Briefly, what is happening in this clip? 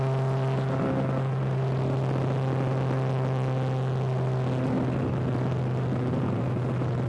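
Floatplane's propeller engine droning steadily at high power on its takeoff run across the water.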